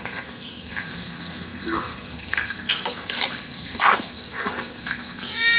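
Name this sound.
coffee grinder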